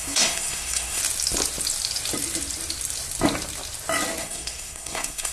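Mustard oil sizzling in a non-stick pan as fried eggplant pieces are lifted out with a metal spoon. The spoon knocks against the pan several times, most sharply about half a second in.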